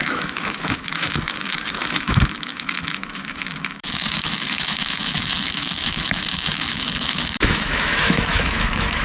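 Newly lit wood campfire crackling and popping as the kindling catches, with one sharp snap about six seconds in. The crackle is faint at first and grows louder from about four seconds in.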